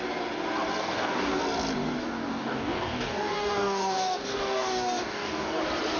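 Several race car engines going past one after another, their overlapping notes falling in pitch.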